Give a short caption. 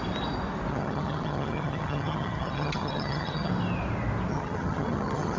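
Outdoor ambience.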